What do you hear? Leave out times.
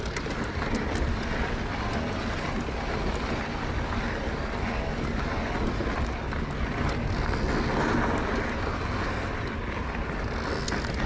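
Mountain bike rolling over a rocky dirt trail: steady tyre noise with frequent small rattles and knocks from the bumps, and wind across the microphone.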